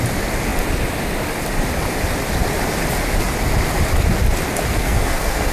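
Steady rushing of a muddy river in flood, its fast current churning after heavy rain, with occasional low buffets of wind on the microphone.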